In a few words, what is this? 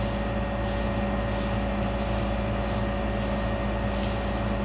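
machine hum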